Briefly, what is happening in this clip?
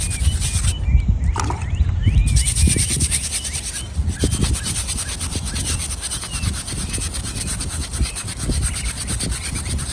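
Fast back-and-forth scrubbing of a small hand tool on the stone of a headstone.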